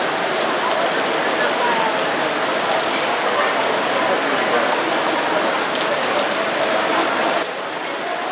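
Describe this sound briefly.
Small stream babbling and splashing over rocks.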